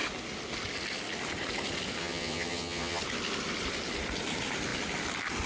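Steady rush of water falling on a creek's waterfall, an even noise with no rhythm.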